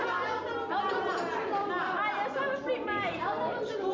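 Several voices talking over one another at once, a woman and teenage girls among them.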